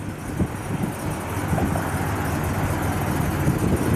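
Oldsmobile 350 Rocket V8 with a four-barrel carburettor running steadily at low revs, slowly getting louder.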